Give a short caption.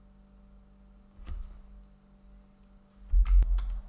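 Steady electrical hum under the quiet table sound of a snooker match, broken by short clicks of snooker balls being struck. Each click comes with a dull low thump.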